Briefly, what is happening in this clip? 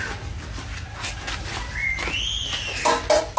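Young puppies whimpering.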